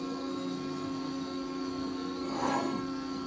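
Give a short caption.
Hydraulic power unit of a 2000 Accurpress 7606 60-ton CNC press brake running with a steady hum.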